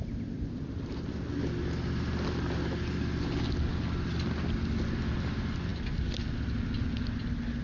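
Toyota LandCruiser 79's V8 turbo-diesel engine running steadily at low revs as the 4WD crawls over a rough track, with a few light knocks and rattles.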